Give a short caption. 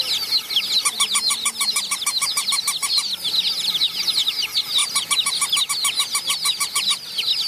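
A crowd of baby chicks peeping continuously, many high, short, downward-sliding peeps overlapping.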